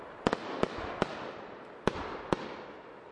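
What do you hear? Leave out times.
Starmine fireworks barrage.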